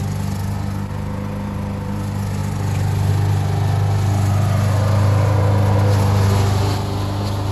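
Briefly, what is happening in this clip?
Walk-behind gas lawn mower engine running steadily while mowing.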